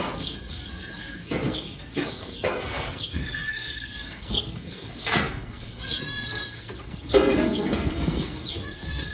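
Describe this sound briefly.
Goat barn ambience: small birds chirping again and again, with the shuffling and knocking of goats moving about in the bedding.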